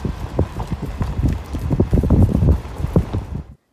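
Irregular knocks and thumps, several a second, over a low rumble, cut off suddenly near the end.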